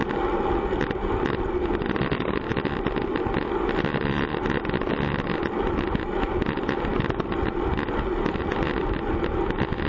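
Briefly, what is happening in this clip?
Steady rushing wind and road noise on a camera riding on a moving road bicycle, with scattered small knocks from bumps in the road.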